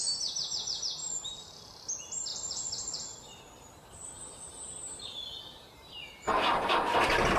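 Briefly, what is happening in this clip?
Birds chirping faintly.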